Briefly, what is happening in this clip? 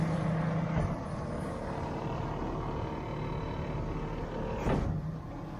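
Delivery truck's engine running steadily while its hydraulic walking floor pushes a load of compost out the open back of the bed, with several sharp knocks along the way.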